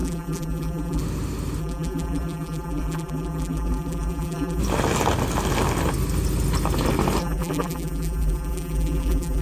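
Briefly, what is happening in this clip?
A vehicle engine idling steadily.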